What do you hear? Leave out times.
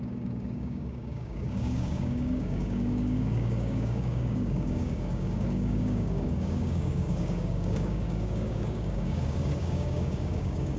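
Scania OmniCity bus's 9-litre Scania DC09 diesel engine and driveline, heard from inside the passenger saloon while the bus is under way.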